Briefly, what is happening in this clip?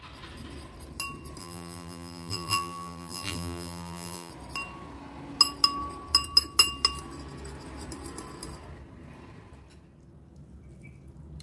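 A spoon stirring seasoning in a ceramic bowl, clinking against the sides with a ringing tone.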